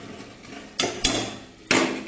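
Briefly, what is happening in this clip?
Metal ladle stirring curry in an aluminium pressure cooker: scraping, with several irregular sharp clanks as it knocks against the pot and the stove top.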